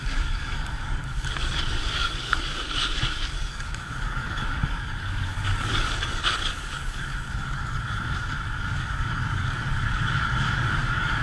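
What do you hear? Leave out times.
Snowboard sliding over packed snow, its hiss swelling now and then, with wind rumbling on the pole-held camera's microphone.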